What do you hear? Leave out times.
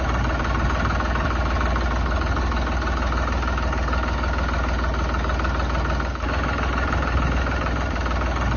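Tractor engine running, a clip laid over the picture. It opens with a few even pulses.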